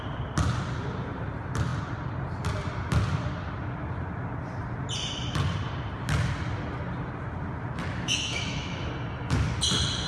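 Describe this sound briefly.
Basketball dribbled on a hardwood gym floor, bouncing at an irregular rhythm.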